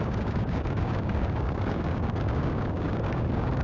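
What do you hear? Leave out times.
Steady loud wind rush on the microphone of a motorcycle-mounted camera riding at road speed, with the bike's engine and road noise underneath.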